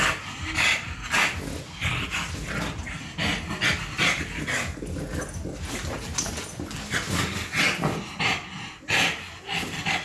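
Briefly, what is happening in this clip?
A French Bulldog and a Boston Terrier puppy play-wrestling, making dog noises mixed with scuffling in short, irregular bursts throughout.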